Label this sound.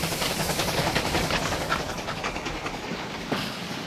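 train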